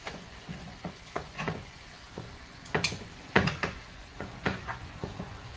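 Metal tongs clicking and scraping in a frying pan as pieces of bone-in beef short rib are turned, about a dozen irregular clicks, over a faint sizzle of the meat browning in oil.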